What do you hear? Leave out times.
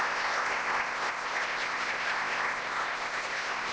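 Audience applauding in a concert hall.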